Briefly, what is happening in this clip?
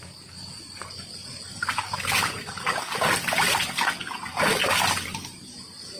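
Steady high chirring of crickets, with irregular bursts of splashing and trickling water.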